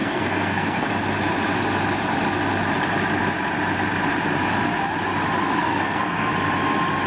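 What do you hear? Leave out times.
Massey Ferguson 385's four-cylinder diesel engine running steadily under load, driving a PTO straw chopper whose high whine runs over the engine hum.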